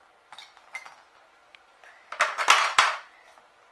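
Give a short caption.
Hard plastic shape blocks clattering as they are dropped one by one through the shape-sorter holes of a toddler activity cube and knock against the blocks already inside.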